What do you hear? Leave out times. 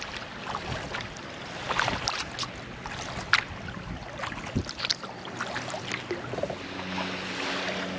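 Sea kayak coming into a gravel beach: water lapping and splashing around the hull in the shallows, under a steady low hum.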